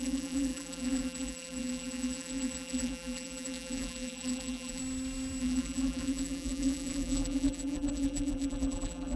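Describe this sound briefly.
Electric motors and propellers of a TBS Explorer Pro quadcopter whining steadily in flight as heard from its onboard GoPro, with a constant high-pitched whine above the motor hum.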